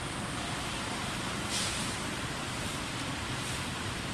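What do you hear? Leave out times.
Traffic wading through a deeply flooded street: motorcycle and car engines running and water washing around the wheels in a steady wash of noise.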